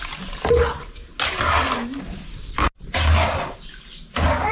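Water poured from a metal jug into a metal pot of wet grain, with a spoon stirring and knocking against the pot; a sharp metallic clink with a short ring about half a second in is the loudest sound, and another sharp click comes a little past the middle. A short wavering cry sounds near the end.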